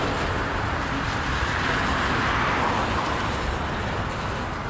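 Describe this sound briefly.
Double-stack intermodal container well cars rolling past.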